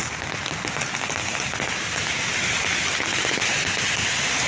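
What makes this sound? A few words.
rain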